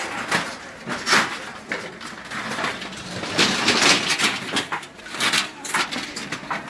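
A crowd of people milling and talking over one another, mixed with irregular rustling and knocks as the handheld phone is jostled.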